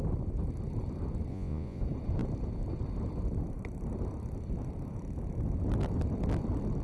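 Wind buffeting the microphone: a loud, wavering low rumble, with a few brief clicks, two of them near the end.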